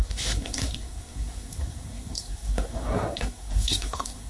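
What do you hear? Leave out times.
Close-miked chewing of raw beef.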